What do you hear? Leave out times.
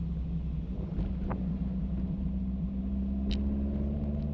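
1969 Alfa Romeo Spider 1750 Veloce's Weber-carburetted twin-cam four-cylinder engine pulling steadily while the car drives.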